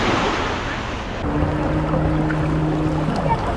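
Small waves lapping and washing over shoreline rocks, with wind on the microphone. A steady low hum joins about one and a half seconds in and stops shortly before the end.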